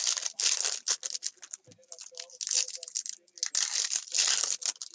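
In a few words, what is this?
foil wrapper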